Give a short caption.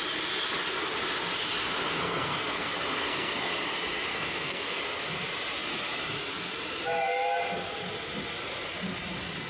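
Small 0-4-2 steam locomotive hissing steadily as it moves slowly past, steam blowing out low around its cylinders.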